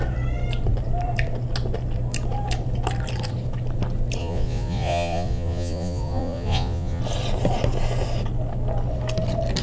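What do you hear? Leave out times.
Close-miked eating sounds: chewing, lip smacks and soft clicks as rice is mixed and eaten by hand.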